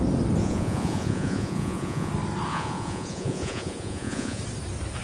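Growls and grunts from a lion cub and a Cape buffalo at close quarters, over a steady low rumble.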